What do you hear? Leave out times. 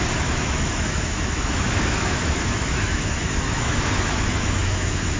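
Air rowing machine's fan flywheel whirring steadily as it is rowed hard.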